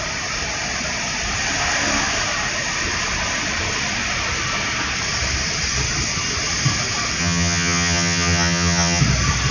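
A Shinkansen train running along the elevated tracks: a steady rushing hiss that grows slowly louder, with a low rumble building and fluttering in the second half.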